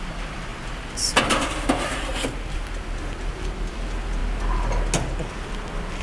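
Metal baking pan clattering and scraping as it is slid onto the rack of a Kirin toaster oven, a run of sharp knocks between a half and two and a half seconds in, then a single click about four and a half seconds in as the oven's glass door shuts. A steady low hum runs underneath.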